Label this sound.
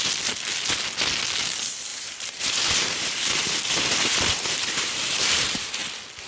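plastic sheet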